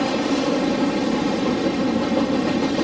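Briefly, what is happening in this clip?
Cars of a CSX intermodal freight train (double-stack containers and trailers on flatcars) rolling steadily past, wheels running on the rails.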